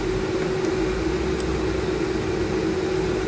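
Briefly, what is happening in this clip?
Steady machine hum and hiss with one steady mid-pitched tone, and a couple of faint clicks.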